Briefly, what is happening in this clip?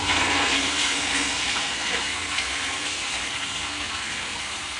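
Toilet flushing.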